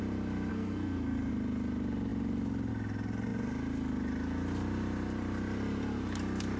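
CFMoto 1000 ATV's V-twin engine running while riding, its pitch rising and falling with the throttle. A few sharp clicks near the end.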